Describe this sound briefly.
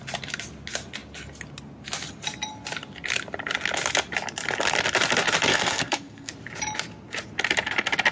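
Scissors snipping open plastic sachets of curry powder, and the packets crinkling and rustling in several bursts as the powder is shaken out into a bowl, with small clicks and taps in between.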